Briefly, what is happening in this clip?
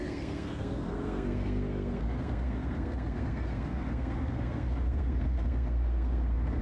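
Subway train in motion: a loud, steady low rumble with an even rushing noise over it.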